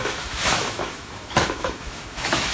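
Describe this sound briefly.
Gift packaging being handled: a plastic shopping bag rustling and a cardboard gift box being pulled out and moved about, with a few sharper knocks of the box.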